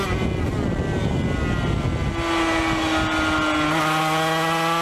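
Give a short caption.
Yamaha TZ250's two-stroke twin engine running hard at high revs, its note rising and falling and stepping with throttle and gear changes.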